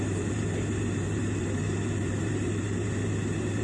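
Cabin noise inside a Bombardier Dash 8 Q400 turboprop on approach: a steady low propeller drone over a constant rush of engine and airflow noise.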